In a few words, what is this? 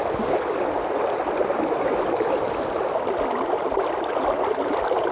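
river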